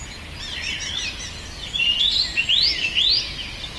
Gmina Wąwolnica, Polen - excerpt of bird concert
a very multifacetted concert by birds in the early morning
Łąki, Poland, 5 September 2014